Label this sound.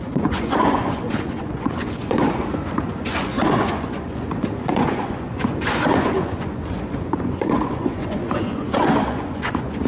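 tennis ball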